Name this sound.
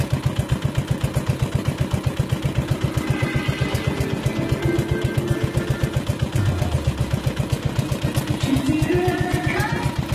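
boat engine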